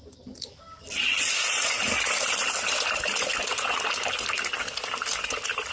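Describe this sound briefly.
Chicken eggs frying in hot oil in a wok.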